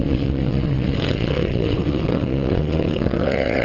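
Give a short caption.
Dirt bike engine racing on a motocross track, revving up and down as the rider accelerates and shifts, heard up close from a camera on the bike.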